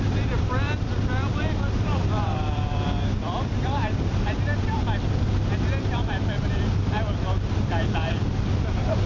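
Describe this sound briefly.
Small airplane's engine droning steadily, heard from inside the cabin in flight, with muffled voices over it.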